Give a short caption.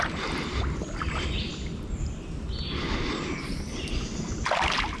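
Footsteps wading and sloshing through a shallow creek.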